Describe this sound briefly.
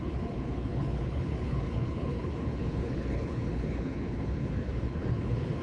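Taiwan Railway EMU3000 electric multiple unit pulling out of the station and running past.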